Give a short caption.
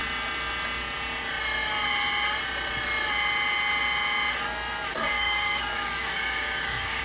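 Electric hydraulic pump of a Kabolite K988 1/14-scale RC wheel loader running with a steady whine while the boom and bucket are worked, growing louder several times as the rams move under load, on its first test after being filled with hydraulic fluid.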